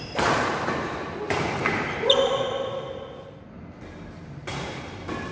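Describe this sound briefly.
Badminton rackets striking a shuttlecock during a doubles rally, about eight sharp hits at irregular intervals, each echoing in a large hall.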